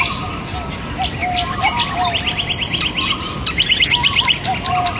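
Birds chirping in the background: short repeated chirps, with a fast high trill about two seconds in and another near four seconds.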